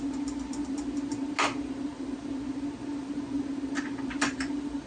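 Clicking of keys and buttons on an ultrasound machine's control panel as the scan settings are changed: a quick run of light ticks, a sharper click about a second in, and a few more clicks near the end, over a steady low hum.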